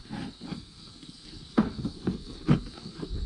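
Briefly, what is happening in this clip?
Plastic bumper cover creaking and popping as a heated dent is pushed out from behind, in a few separate irregular pops over a steady hiss.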